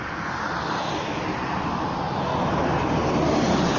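Bus engine running as the bus drives in, with a steady rumble that grows louder as it approaches and is loudest near the end.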